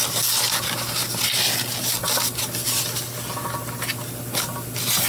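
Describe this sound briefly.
Paper and cardstock being handled and placed.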